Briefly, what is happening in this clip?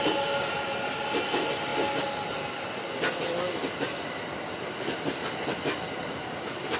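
The JR East E001 "Train Suite Shiki-shima" cruise train passes close by at speed.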